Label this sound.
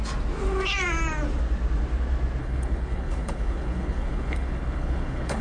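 cat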